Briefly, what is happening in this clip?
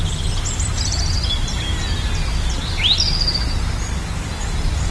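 Songbirds singing, with many overlapping chirps and fast trills, over a steady low rumble.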